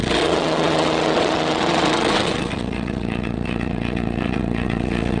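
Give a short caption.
Chaff cutter chopping green fodder, its machinery running steadily. It grows louder in three long stretches as the fodder is fed through the blades.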